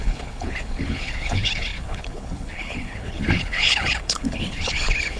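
Many birds calling at once, with short high chattering calls overlapping and repeating over a low steady rumble.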